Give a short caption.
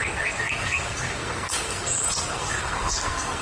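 Several wild birds calling.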